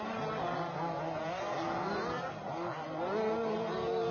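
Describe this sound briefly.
Several radio-controlled off-road racing trucks running together, their small engines revving up and down in many overlapping rising and falling tones.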